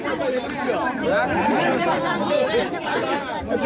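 Several people talking over one another: chatter from the ringside crowd and corner men, with no single clear voice.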